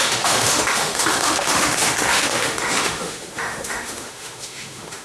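Small audience applauding at the end of a speech, dense for about three seconds and then thinning out and fading.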